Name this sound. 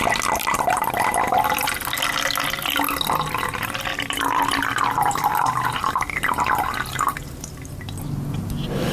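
water pouring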